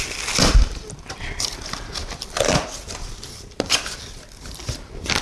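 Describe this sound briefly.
Small cardboard box being torn open by hand: tape and flaps ripping.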